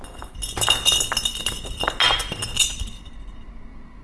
Sound effects > Objects / House appliances
Glass bottle rolling 7
Bottle, Concrete, Floor, Glass, Rolling